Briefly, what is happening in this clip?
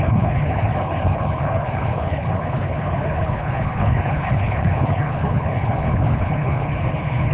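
Boeing 737-300's CFM56-3 jet engines running steadily at low power as the airliner rolls slowly along the runway after landing, with wind buffeting the microphone.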